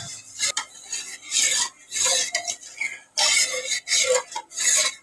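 Metal spoon scraping and grating around the bottom of a stainless steel saucepan, stirring sugar and water in faint repeated strokes about twice a second. The sugar is still undissolved; this stirring dissolves it for the syrup.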